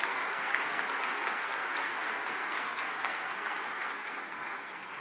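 Audience applauding: steady clapping that dies away near the end.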